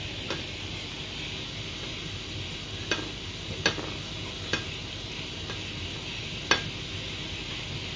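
Steady hiss of chicken frying in oil, with several sharp clicks as flour-coated chicken pieces are handled in a bowl of beaten egg; the loudest click comes about six seconds in.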